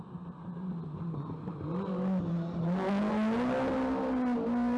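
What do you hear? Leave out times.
Rally car driving past at speed at close range.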